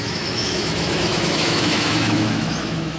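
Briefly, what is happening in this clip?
A motor vehicle passing by.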